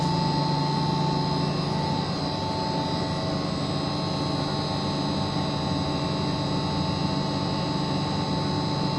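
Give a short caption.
Water-cooled chiller plant running: compressors and circulating pumps giving a steady mechanical hum with several constant tones over a noise floor.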